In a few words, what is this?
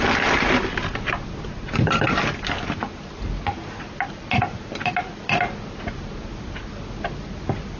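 dishes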